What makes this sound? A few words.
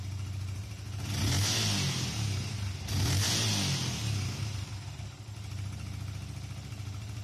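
motorcycle engine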